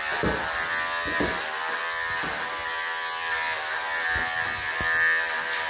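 Electric pet clippers running with a steady buzz as they shave long fur from a cat's body, with a few soft knocks underneath.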